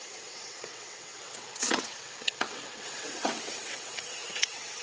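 A few sharp clicks and light snaps, the loudest about two seconds in, over a steady high-pitched insect drone.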